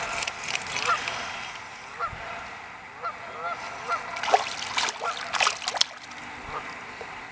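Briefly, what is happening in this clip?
A hooked crappie splashing and thrashing at the water's surface as it is reeled in beside a kayak, in several sharp bursts. Short honking bird calls repeat in the background.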